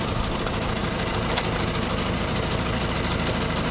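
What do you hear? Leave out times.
Small fishing boat's engine idling steadily, a low even hum.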